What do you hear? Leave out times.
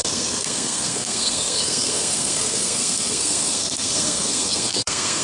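Water boiling hard in a metal basin over a wood fire, heard as a steady high hiss with forest insects mixed in. The hiss jumps in level several times.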